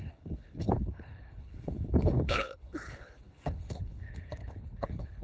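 Wind buffeting a phone's microphone in low rumbling gusts, with scattered clicks and a short voice-like sound about halfway through.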